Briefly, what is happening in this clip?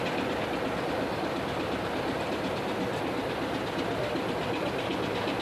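Class 25 diesel locomotive D7612's Sulzer six-cylinder engine idling steadily while the locomotive stands still.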